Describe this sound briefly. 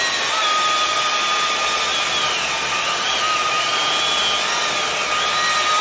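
Stihl battery chainsaws, an MSA 220 C and an MSA 300 C, cutting through log rounds side by side. Their electric motors make a steady high whine that starts abruptly, with the pitch rising briefly and dropping again several times as cuts break through and the next begin.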